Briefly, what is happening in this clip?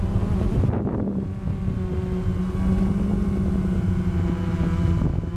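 RC EYE One Xtreme quadcopter's motors and propellers buzzing, heard from a camera on the drone itself. The pitch wavers up and down as the throttle changes, with wind rushing over the microphone.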